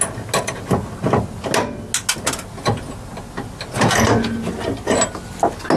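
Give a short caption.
Irregular clicks, knocks and light rattles of metal and plastic parts being handled at a car's brake pedal assembly under the dashboard.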